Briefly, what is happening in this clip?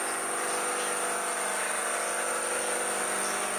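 A machine running steadily: an even hum with a constant high-pitched whine over it.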